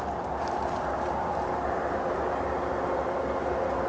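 Diesel-electric freight locomotives, led by CP GE ES44AC 8913, running steadily as the train approaches, a constant low rumble with several steady tones in it.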